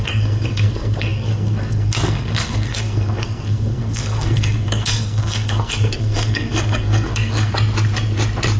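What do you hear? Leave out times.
Close-miked eating: wet chewing and lip smacks as omelette and egg are eaten by hand.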